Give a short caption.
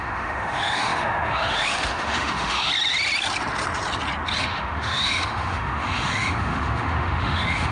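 Radio-controlled off-road truck driving over a turf track, its motor whining up and down in pitch in short bursts as it speeds up and slows.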